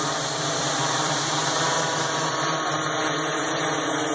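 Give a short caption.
K-850 multirotor drone's electric motors and propellers whirring steadily in flight, with a few steady tones.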